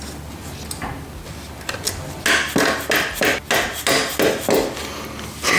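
Metal knocks on a Honda CRF300L's footpeg mount as an aftermarket peg and its pivot pin are worked into the frame bracket. Faint handling comes first, then about two and a half seconds in a run of sharp knocks, roughly three a second.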